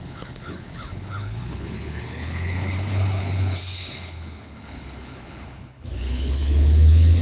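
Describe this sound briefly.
Waste Management McNeilus ZR rear-loader garbage truck on an Autocar ACX chassis: clanks and knocks from the truck with air-brake hiss.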